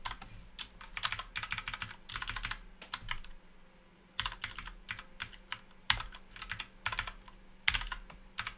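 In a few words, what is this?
computer keyboard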